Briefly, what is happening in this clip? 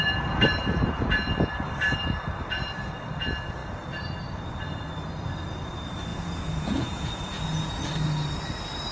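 A GO Transit bilevel passenger train pulls into the platform and slows to a stop. Its brakes and wheels give off a high, wavering squeal over the rumble of the cars, with regular clicks from the wheels.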